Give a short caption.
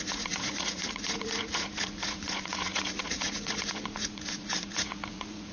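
Small wire brush scrubbing a small black plastic part of a computer.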